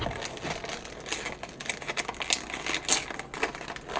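The wrapper of a Care Bears surprise figure crinkling in irregular crackles as it is gripped and pulled at to tear it open; the wrapper is tough and hard to tear.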